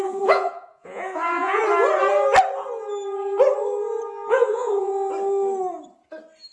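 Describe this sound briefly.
Several Samoyeds howling together in long, held, wavering notes.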